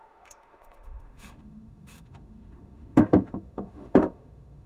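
Metal clinks and knocks as a housing is fitted onto the back of a manual transmission case and its bolts are started: a few light clicks, then a cluster of loud sharp knocks about three to four seconds in.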